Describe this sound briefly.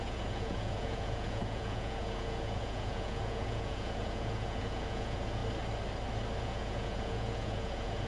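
Grain auger running steadily, driven by a motor on its worn, loose belt, carrying grain up from the silo: a continuous mechanical drone.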